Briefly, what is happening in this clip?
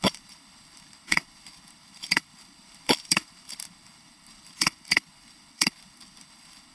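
Computer mouse clicks.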